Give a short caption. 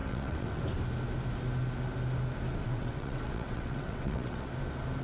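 Inside a city bus: steady low engine drone and running noise.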